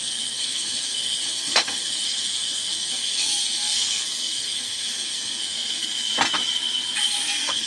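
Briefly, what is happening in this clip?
Band saw running with a steady high whine.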